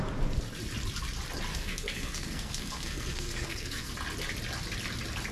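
Fountain water trickling and splashing into a stone basin, a steady patter of small splashes and drips. A few low thumps come before it in the first moment.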